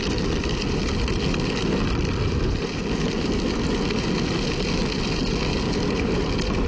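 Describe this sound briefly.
Drift trike rolling fast downhill on wet asphalt: a steady rush of wind on the microphone mixed with the rumble of its wheels on the road.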